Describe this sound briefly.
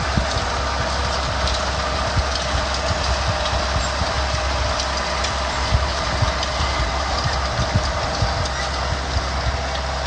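Tractor engine running steadily while it drives a Kerner X-Cut Solo 300 front packer, whose cutting discs and rollers crumble the soil for a seedbed. A continuous rushing rumble with scattered clicks.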